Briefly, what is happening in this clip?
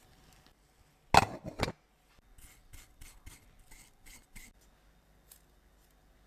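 Sharp clicks and taps of small metal watch parts and tools being handled.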